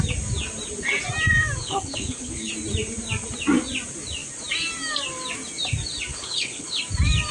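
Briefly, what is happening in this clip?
Chickens calling: a rapid stream of short, falling peeps with a few lower clucks, over a steady high-pitched hum and a low rumble.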